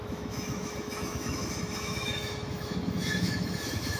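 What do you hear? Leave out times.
Ship's hydraulic steering gear running in the steering gear room.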